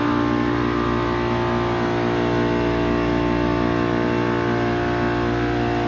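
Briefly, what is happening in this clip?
Hermetic scroll compressors of a Multistack modular water chiller running steadily: an even, loud machine hum made of several steady tones, with no start or stop.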